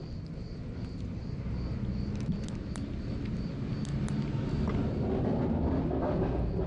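Cat crunching dry kibble: a few sharp crunches around the middle, over a low rumble that grows louder in the second half.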